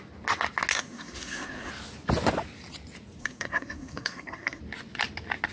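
Batteries being fitted into a remote control's battery compartment: a scatter of short, sharp plastic clicks and taps, irregularly spaced, the loudest cluster about half a second in.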